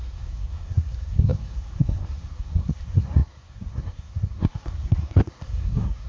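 Low rumble of wind on a phone microphone with a string of irregular soft thumps from footsteps and handling of the phone while walking over dry ground.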